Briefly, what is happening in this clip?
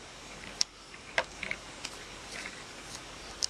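Small plastic clicks and taps, scattered irregularly, as the clear plastic gearbox and motor of a mechanical light timer are handled and pressed back together, over a faint steady hiss.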